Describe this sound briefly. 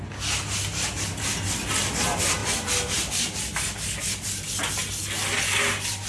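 Aluminium profiles knocked and rubbed together while being fitted.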